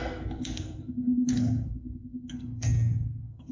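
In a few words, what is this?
torque wrench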